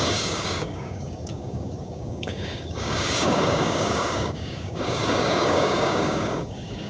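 Long breaths blown through a telescopic metal fire-blowing pipe to stoke a campfire: a hollow rushing of air in repeated blows of about a second and a half, with short pauses for breath between.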